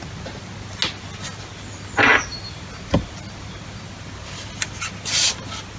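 Small handling sounds of paper crafting with tweezers: a sharp click, a short paper rustle, a soft low knock, then another click and brief rustle, with quiet room tone between.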